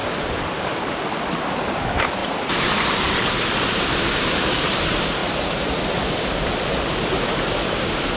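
Steady rushing of a mountain stream's water, a constant hiss-like wash that jumps louder abruptly about two and a half seconds in and again near the end.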